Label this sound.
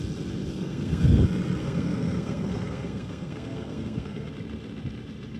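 model airplane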